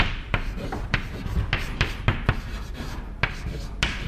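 White chalk writing on a blackboard: a string of sharp, irregular taps and short scrapes as the letters are formed, about nine in all, the loudest about four seconds in.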